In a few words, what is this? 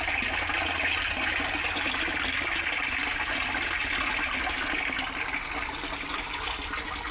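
falling water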